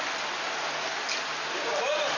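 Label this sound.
buzzer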